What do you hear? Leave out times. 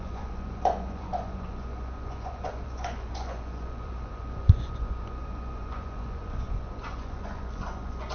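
A dog eating dog food from a metal bowl.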